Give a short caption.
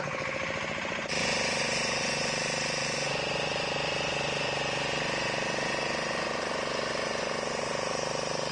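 Motorboat engine running steadily with a fast pulsing beat.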